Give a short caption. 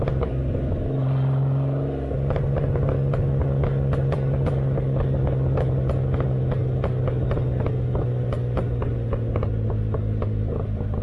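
Exhaust note of a 1971 Opel Commodore A GS's 2.8-litre straight-six, heard right at its twin tailpipes while driving.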